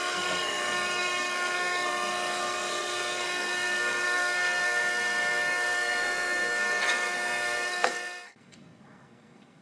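Mattison 16" x 48" surface grinder running, a steady multi-tone machine whine, with a few short knocks as a steel block is shoved about on its energised magnetic chuck. The sound cuts off abruptly about eight and a half seconds in.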